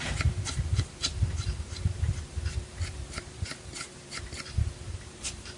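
Paintbrush bristles scratching across the wooden birdhouse in short, irregular strokes, a few a second, faint, with soft dull bumps underneath.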